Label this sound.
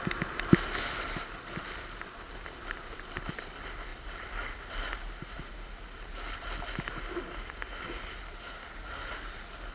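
snowboard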